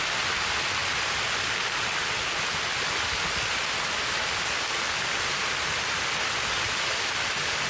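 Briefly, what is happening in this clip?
Steady splashing hiss of a pond fountain, even throughout.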